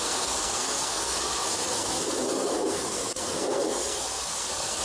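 QPT by StarQ QT-30 commercial pressure washer's high-pressure water jet spraying mud off a car's door panel: a loud, steady hiss of water blasting against the bodywork.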